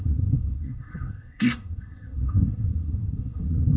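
A single short animal-like call about one and a half seconds in, over a steady low background rumble.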